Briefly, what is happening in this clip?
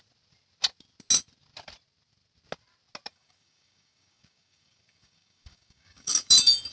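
Metal hand tools clinking and clicking against the scooter engine's bolts and each other as a T-handle socket wrench works the fixings loose: scattered sharp clinks.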